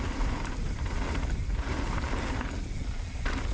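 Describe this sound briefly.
Mountain bike riding fast down a loose gravel-and-dirt trail: tyres rolling and crunching over stones, with heavy wind noise on the camera's microphone, a few sharp knocks and brief dips over bumps.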